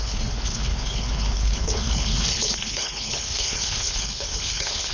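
Mixed vegetables (radish pods, brinjal and lablab bean pods) sizzling steadily in hot oil in a kadhai over a wood fire, with a few light clicks as they are stirred.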